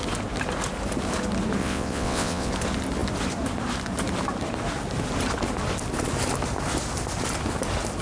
Soundscapes > Urban
Walking down an empty street semi-fast. Featuring rustling of a winter coat, slight wind, distant voices and chatter and clicks.